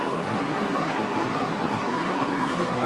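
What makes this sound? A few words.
ambient noise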